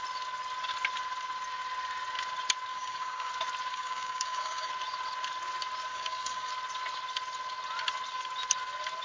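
Gram-flour batter dumplings (bhallas) frying in hot oil: quiet, scattered crackles and pops of sizzling over a faint steady high hum.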